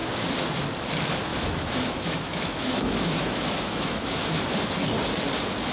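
Full-scale traditional timber-frame wooden houses shaken on an earthquake shaking table: a continuous rumbling rattle full of creaks and crackles from the timber frame and walls, with a sharp crack about two and a half seconds in and another at the end.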